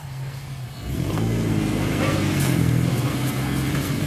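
Toyota Kijang pickup's engine revving under load as it drives up a steep dirt track, getting louder about a second in and then holding at high revs.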